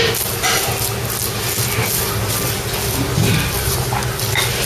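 Spoon scraping and smearing ground-meat filling across a sheet of rolled dough in soft, irregular strokes, with a sharper click near the end.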